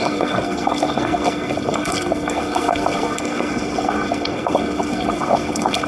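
A pot of fish stew simmering with small bubbling pops while raw whiting pieces are tipped from a plastic container and slide wetly into the broth, over a steady low hum. There is one sharp tap near the end.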